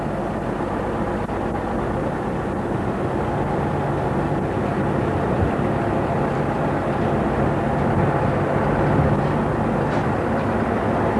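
DAF 2800 lorry's diesel engine running steadily as it pulls a wide load at walking pace, a low continuous hum that grows slightly louder toward the end.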